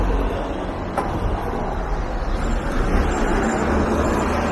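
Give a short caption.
Road traffic on a city street: cars running by in a steady low rumble.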